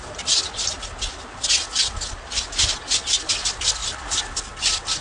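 Broom sweeping dry orange-tree leaves across dirt ground: repeated scratchy brushing strokes, a few a second.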